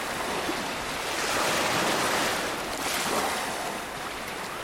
Soundscapes > Nature
Sea. Seagulls. Light surf.
sea, seagull, waves